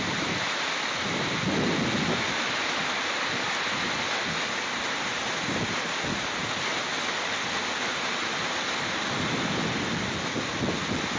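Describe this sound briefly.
Heavy rain pouring down in a steady, dense hiss.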